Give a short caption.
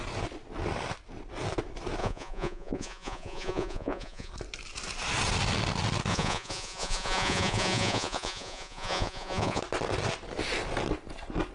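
Biting off and chewing mouthfuls of soft, packed freezer frost: repeated squeaky crunching as the frost is bitten and compressed between the teeth.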